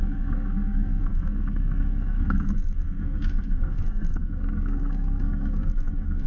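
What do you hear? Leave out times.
Hitachi EX22 mini excavator's diesel engine running steadily with its hydraulics working the splitter and boom. A whine in the engine note dips briefly in pitch several times as the hydraulics take load, with occasional short knocks over it.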